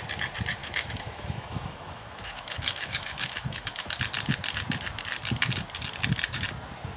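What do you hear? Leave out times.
Utility-knife blade scraping the enamel insulation off the copper magnet wire of a toroidal transformer's secondary winding, baring the copper for a centre-tap connection.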